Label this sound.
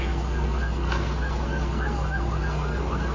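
siren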